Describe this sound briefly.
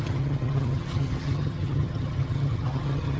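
Motorcycle engine running with a steady low hum.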